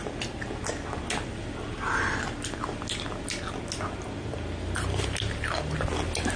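A pickle being chewed with the mouth smacking: scattered sharp wet clicks and crunches.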